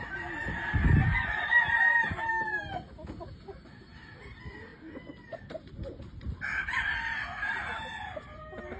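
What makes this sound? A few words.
rooster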